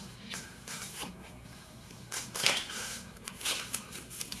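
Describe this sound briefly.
Pokémon trading cards being flipped through by hand: soft slides and a few light clicks of card against card, over a faint steady hum.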